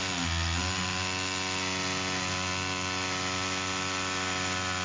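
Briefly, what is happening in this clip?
Milwaukee M12 12-volt cordless SDS-plus hammer drills boring into concrete block. There are two long, steady runs.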